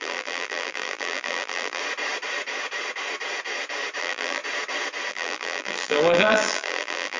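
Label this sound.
radio static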